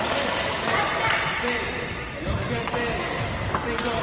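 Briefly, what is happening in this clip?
Badminton rackets striking feathered shuttlecocks in a rapid multi-shuttle feeding drill.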